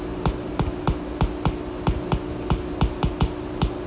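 Stylus tapping and clicking on an iPad's glass screen while handwriting, a quick irregular series of faint, sharp taps, about three or four a second.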